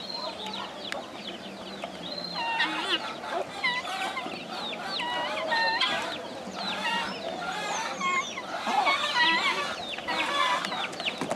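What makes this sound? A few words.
chickens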